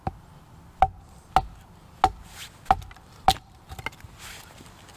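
Hatchet chopping into a log: five sharp strikes about two-thirds of a second apart, each with a short ring, among a few lighter knocks.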